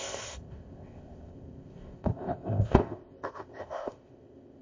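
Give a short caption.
Kitchen baking sounds over a steady low hum.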